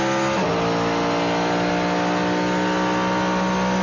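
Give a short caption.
Chevrolet NASCAR stock car's V8 engine heard from inside the cockpit. It holds a steady note.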